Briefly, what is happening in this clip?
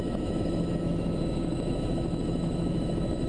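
Helicopter in steady cruise flight: loud, unchanging rotor and engine noise, a deep rumble with a few steady whining tones held over it.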